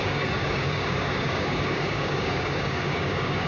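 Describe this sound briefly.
ATR 72-600 turboprop airliner on approach, heard from inside the cockpit: a steady drone of its twin turboprop engines and propellers, mixed with rushing airflow noise.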